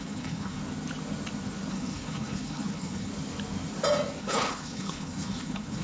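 A person eating sliced cucumber from a plate: faint clicks of fingers and slices against the plate over a steady low hum, with two short louder sounds about four seconds in.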